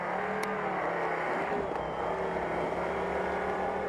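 UAZ-469 off-road truck's engine running loud and close at a steady pitch as the truck drives up a muddy gully.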